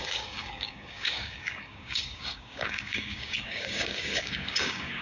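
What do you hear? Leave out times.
Close-up eating sounds.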